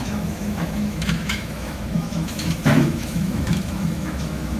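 Metal tongs clicking and knocking against the charcoal grill's wire grate and the scallop shells, several short knocks with the loudest about three seconds in, over a steady low background din.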